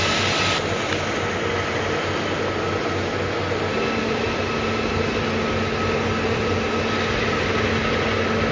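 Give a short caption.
Steady drone of running machinery.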